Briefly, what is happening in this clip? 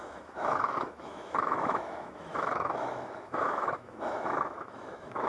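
Horse breathing hard after galloping a cross-country course.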